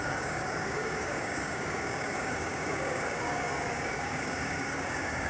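Steady rushing background noise of an indoor rainforest exhibit, with a few faint short tones about halfway through.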